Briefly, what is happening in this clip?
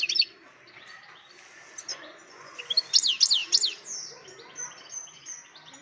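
European goldfinch singing.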